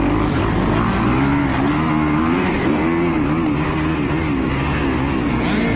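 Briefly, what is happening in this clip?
Kawasaki KX dirt bike engine heard up close from the bike, revving hard and easing off over and over.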